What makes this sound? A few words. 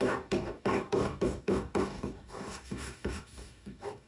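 burnishing tool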